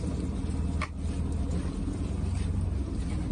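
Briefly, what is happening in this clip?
Fishing boat's engine and deck machinery running steadily as scallop lantern nets are hauled out of the sea, with seawater pouring and dripping off the nets.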